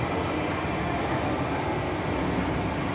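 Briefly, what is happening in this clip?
Steady, even din of a busy indoor mall play area: kiddie rides, arcade machines and crowd noise blended into one rumble.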